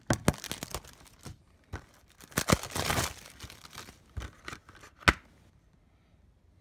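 Plastic shrink wrap being slit and torn off a Blu-ray keep case, crinkling and tearing in two bursts, the second one longer, then a single sharp click.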